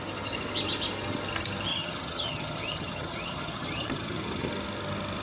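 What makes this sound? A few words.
songbird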